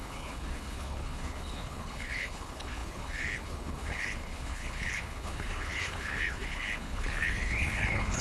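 Ducks quacking: a run of short, repeated calls, several a second, in the middle of the stretch.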